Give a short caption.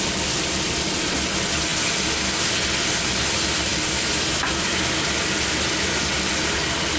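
Chopped napa cabbage, lettuce and ground meat sizzling as they stir-fry in a deep pan, stirred with a spatula.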